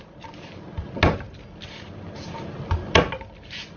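Kitchen knife striking a cutting board while working a head of garlic: two sharp knocks about two seconds apart, the second with a lighter tap just before it, and faint rustling between them.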